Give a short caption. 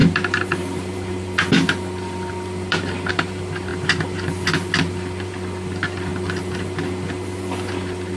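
Screwdriver turning out the small screws that hold the hard-drive caddy of an HP ProDesk 400 G3 Mini: irregular light metallic clicks and ticks as the tip catches in the screw heads and knocks the steel caddy.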